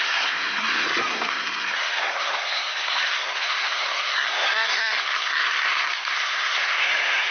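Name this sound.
rally car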